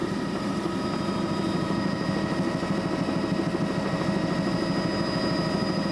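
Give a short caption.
Helicopter running steadily.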